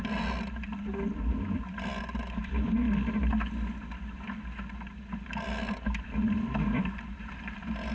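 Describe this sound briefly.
Water rushing past and splashing against a small sailing dinghy's hull as it sails through a light chop.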